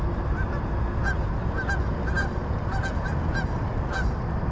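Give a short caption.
A flock of geese honking in flight: a dozen or so short honks at irregular intervals, over a steady low background rumble.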